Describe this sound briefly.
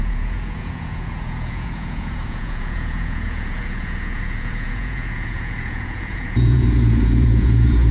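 ScotRail diesel multiple units pulling out of a station. First a Class 170 Turbostar's engines run with a high whine.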